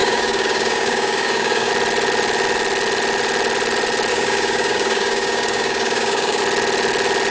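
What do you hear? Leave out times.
Electric Singer 99K sewing machine running steadily at speed, stitching through heavy fabric.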